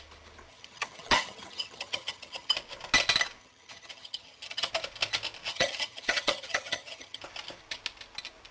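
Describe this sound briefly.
Steel screwdriver clicking, scraping and clinking irregularly against screws and terminals inside a sheet-metal soft-starter chassis, used in place of an Allen wrench to undo hex screws.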